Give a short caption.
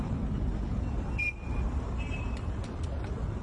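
Steady low rumble of road traffic.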